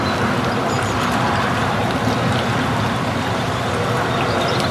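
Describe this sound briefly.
Steady outdoor rush of wind and small waves lapping on a reservoir shore, with no distinct single event.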